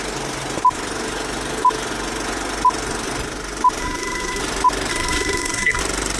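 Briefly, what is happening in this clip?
Old-film countdown-leader effect.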